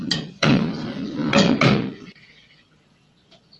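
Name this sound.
boiling pot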